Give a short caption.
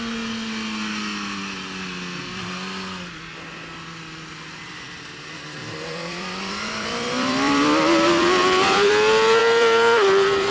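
BMW S1000RR's 999 cc inline-four engine revving hard through the gears and dropping back on braking for the corners, several times over.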